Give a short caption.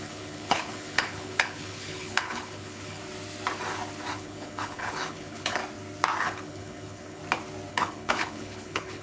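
A metal ladle stirs and scrapes a thick sauce in a frying pan, with irregular clicks and knocks of metal on the pan over the sauce's simmering sizzle and a steady low hum.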